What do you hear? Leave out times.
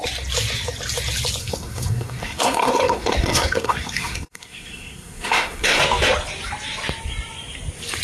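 Water running and splashing, with wet hands handling raw chicken pieces; the sound changes abruptly several times as short clips follow one another.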